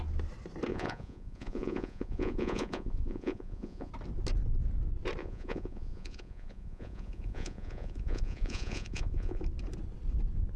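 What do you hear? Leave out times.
Scattered clicks and clinks of battery cables being handled and fitted onto the terminal posts of a battery isolator under a minivan's hood, over a low rumble that rises and falls.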